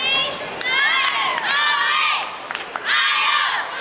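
A crowd cheering with many high-pitched shouts and yells overlapping, rising about a second in, easing briefly, then swelling again: cheering a gymnast's release move on the uneven bars.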